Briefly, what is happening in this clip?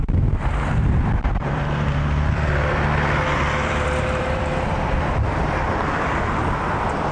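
Continuous rushing road and wind noise from riding along a paved street, with a steady low hum running underneath at times.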